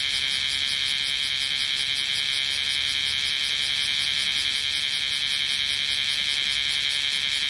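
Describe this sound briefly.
Bear cicada (kumazemi, Cryptotympana facialis) singing.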